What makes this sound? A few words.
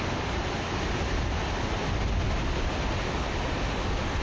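ocean surf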